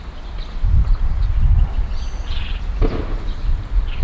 Daxi, Taimali Township, Taitung County - Beside the school
Beside the school, Construction sound, Traffic sound, Bird cry
Binaural recordings, Sony PCM D100+ Soundman OKM II